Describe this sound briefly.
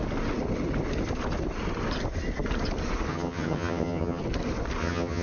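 Wind buffeting the microphone of a mountain bike moving fast downhill on a dirt singletrack, over a steady low rumble of tyres on dirt, with frequent short clicks and rattles from the bike.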